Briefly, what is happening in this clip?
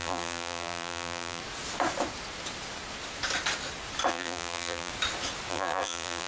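Small laser-cut wooden model-kit pieces clicking and tapping against each other and the tabletop as they are picked up and set down: scattered light taps, with a few quick clusters of two or three.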